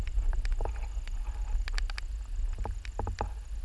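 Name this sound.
footsteps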